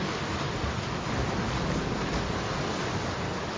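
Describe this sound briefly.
Steady rush of sea surf breaking and washing over shoreline rocks, with wind on the microphone.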